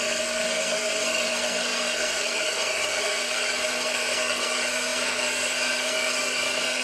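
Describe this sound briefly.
3D-printed plastic gear train running at high speed, churning through its lubricating fluid inside a sealed clear-covered gearbox, driven by an electric motor. It makes a loud, steady mechanical whine of several tones over a wash of hiss. The motor's supply voltage is being turned up, so the gears are being pushed towards higher speeds.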